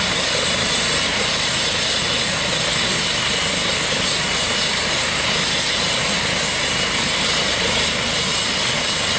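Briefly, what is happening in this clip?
Eurocopter EC135 trauma helicopter running on the ground before lift-off: steady turbine and rotor noise with a high, even whine over it.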